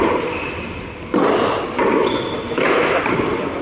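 A tennis ball in a hand-ball frontón rally: four sharp knocks of the ball struck by hand and hitting the concrete wall and floor, echoing in a large covered court, with a short high squeak near the end.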